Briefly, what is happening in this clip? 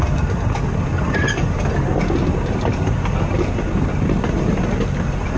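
Blackpool 'Boat' tram car 606 running along the track: a steady rumble of the wheels and running gear, with frequent irregular clicks and knocks as the wheels pass over the rail joints.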